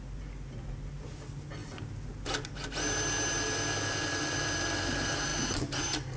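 Surgical power drill with a 3.5 mm bit running steadily for about three seconds with a high whine, drilling a gliding hole in the pelvis for a compression screw. A few clicks come just before it starts and a knock as it stops.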